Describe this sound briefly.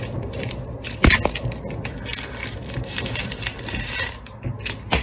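Plastic film wrapper of a triangle kimbap being peeled open by hand, crinkling and rustling.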